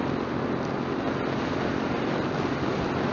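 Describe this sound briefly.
Motorcycle cruising at a steady highway speed: an even engine drone under a constant rush of wind noise over the fairing-mounted microphone.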